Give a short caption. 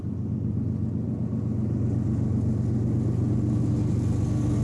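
BNSF diesel locomotives approaching and passing at speed.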